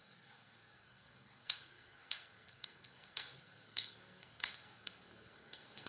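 Mustard seeds popping in hot oil in a steel pan: about one and a half seconds in, scattered sharp pops begin, around a dozen at irregular intervals. The spluttering shows the oil is hot enough for tempering.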